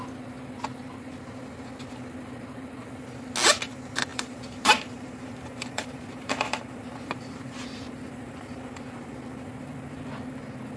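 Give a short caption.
Hands handling and fitting small plastic electrical parts and wiring: a few short sharp clicks and rustles.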